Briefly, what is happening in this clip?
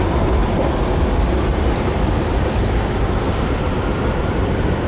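Loud, steady rumble of an underground M4 metro station.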